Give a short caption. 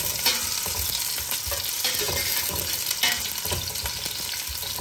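Sliced onions sizzling in hot oil in a stainless steel pot, stirred with a metal spoon that scrapes and knocks against the pot.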